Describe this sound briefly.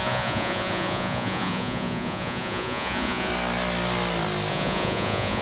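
Foxico 150cc mini jeep's small engine running as the jeep drives over grass.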